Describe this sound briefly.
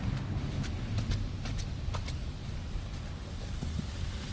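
Wind rumbling on the microphone.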